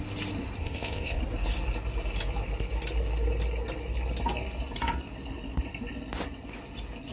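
Knife slicing a red kapya pepper held in the hand, the cut pieces dropping into a stainless steel pot with irregular soft clicks and drips.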